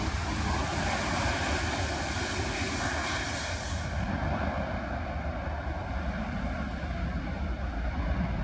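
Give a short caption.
Jet engines of an Airbus A330 airliner running steadily near the runway, with wind buffeting the microphone as a deep gusting rumble.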